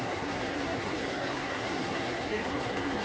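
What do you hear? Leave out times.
Amtrak passenger train's stainless-steel cars rolling past close by: a steady, loud rush of wheels on rail, with some clickety-clack from the wheels over the rail joints.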